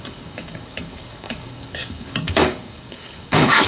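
Metal-on-metal clinks and clanks as a Sportster valve spring compressor is worked off an ironhead cylinder head: light clicks, one sharp knock about two and a half seconds in, then a louder ringing clatter near the end as the compressor comes free.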